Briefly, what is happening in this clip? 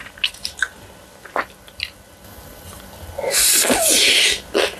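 Close-miked chewing and crunching of food.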